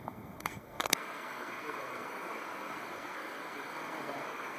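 Steady rushing of Tsusiat Falls, a waterfall pouring off a cliff into a pool, starting about a second in just after a sharp click.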